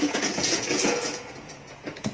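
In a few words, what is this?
spatula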